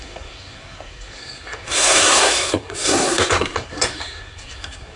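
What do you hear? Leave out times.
Sliding paper trimmer cutting a sheet of patterned paper.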